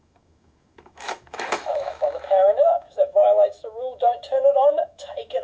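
Two clicks from a modified See 'n Say toy's dial mechanism, then a recorded voice clip played by its Arduino microSD sound player through the toy's small built-in speaker, thin and without bass.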